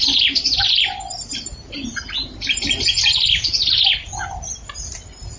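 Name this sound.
bird chicks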